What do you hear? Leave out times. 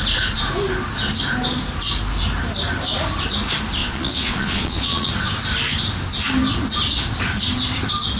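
Small birds chirping over and over in the background.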